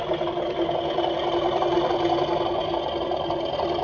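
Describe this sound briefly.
DCC sound decoder in an OO gauge model Class 37 diesel locomotive playing a steady diesel engine sound through its small loudspeaker as the model hauls a freight train.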